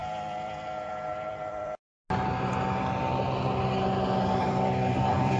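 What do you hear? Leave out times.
Speedboat outboard engines at high revs: the first engine's pitch eases slightly downward as the boat passes.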